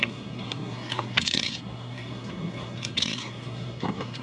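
Small clicks and two short scrapes of a screwdriver and screws being worked while a sous vide circulator's housing is taken apart, over a steady low hum.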